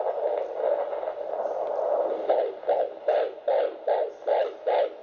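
Handheld fetal doppler on a pregnant belly picking up the unborn baby's heartbeat: a steady hiss at first, then from about two and a half seconds in a fast, regular pulsing of about two and a half beats a second.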